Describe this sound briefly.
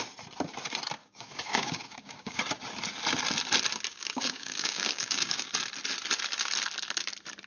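Crinkling and tearing of a foil blind-bag and its cardboard box as a Funko Mystery Mini figure is unwrapped by hand, with scattered sharp clicks among the rustling.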